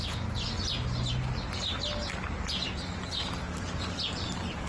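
A small bird singing a quick series of short, high, downward-sliding chirps, two or three a second, over a low background rumble.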